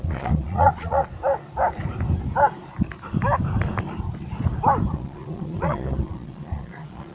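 A dog barking repeatedly: about a dozen short, fairly high barks at irregular intervals, with low rumbling noise underneath.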